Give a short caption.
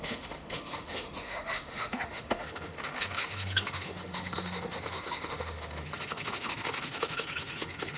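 Metal scraper rasping blistered paint off the sheet-steel fan shroud and recoil starter cover of a Honda GX120 engine, in quick irregular strokes.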